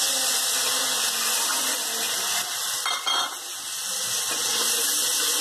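Hot tempering oil with garlic, chilli and spices sizzling in a metal kadhai as yogurt is poured in and stirred with a flat steel spatula. A short clatter of the spatula against the pan comes about three seconds in.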